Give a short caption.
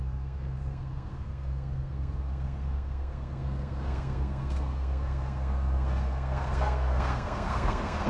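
City street traffic dominated by a heavy vehicle's engine running close by.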